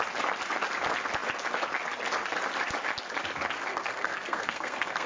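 An audience applauding, with steady clapping from a packed hall.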